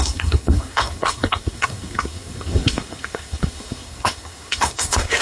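A fish chomping at food at the water's surface: an irregular run of sharp smacking clicks, with louder ones a little under a second in and again near the end.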